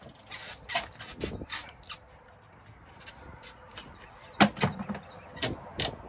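Scattered metallic clicks and knocks of channel-lock pliers working a hose clamp loose on a radiator hose, with one sharper knock about four and a half seconds in.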